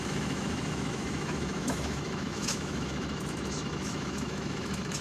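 Cabin noise inside a PAZ-320405-04 Vector Next bus: a steady low drone of its engine and running gear, with two short rattles or clicks about two and two and a half seconds in.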